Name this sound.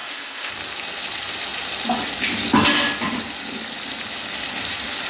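frying pan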